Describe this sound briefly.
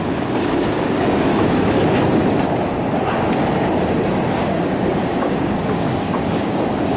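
A train rolling past, its cars' wheels clattering steadily over the rail joints.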